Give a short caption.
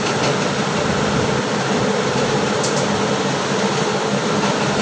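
Steady whirring hum of a cooling fan, with a few faint clicks scattered through it.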